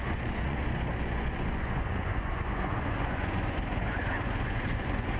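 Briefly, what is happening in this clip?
Racing kart engine running hard on track, heard from a camera mounted on the kart, its pitch gliding up and down through the corners under a constant rush of noise.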